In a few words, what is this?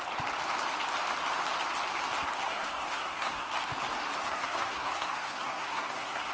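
crowd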